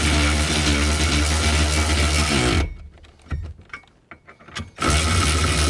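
A cordless power tool with a 13 mm socket running down the seat-bracket bolts in two runs of about three seconds each. Its pitch drops just before the first run stops as the bolt seats.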